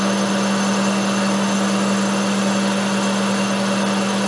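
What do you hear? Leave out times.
Monarch model K lathe running steadily with its chuck spinning, giving an even mechanical hum with one strong low tone.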